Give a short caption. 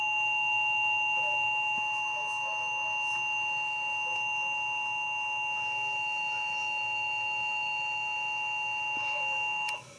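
Emergency Alert System attention signal playing through a television.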